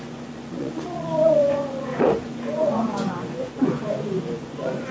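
Several high, whining vocal calls that slide and fall in pitch, starting about half a second in, over a steady low hum.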